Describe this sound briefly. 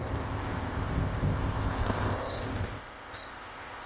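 Outdoor ambience: a low rumble of passing road traffic, with small birds chirping now and then.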